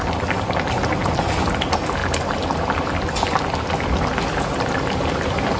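Thick masala gravy of coconut and onion paste bubbling at a boil in a frying pan: a steady hiss with many small, irregular pops.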